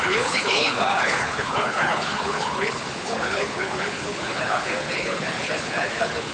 Montreal: St-Laurent (1601 block) - St-Laurent (1601 block)
equipment used: Panasonic RR-US750
It's winter. The sun will set in about an hour or so.
Montreal, QC, Canada, 9 January 2009